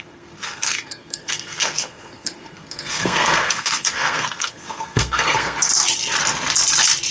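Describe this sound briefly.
Damp sago pearls being rubbed in a cotton kitchen towel in a steel plate: irregular rustling and scraping of the cloth, with short, sharp clicks and rattles of the small hard pearls against the steel.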